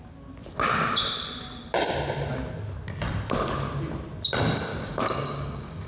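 Pickleball paddles hitting a plastic pickleball in a quick rally: about nine sharp pops at uneven spacing, starting about half a second in, each ringing out and echoing in the big hall.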